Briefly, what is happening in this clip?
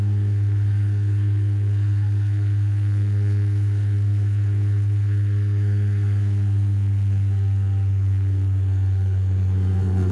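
Cabin drone of a De Havilland Canada Dash 8-400's Pratt & Whitney Canada PW150A turboprop and six-blade propeller, heard beside the engine during the climb after take-off: a loud, steady low hum.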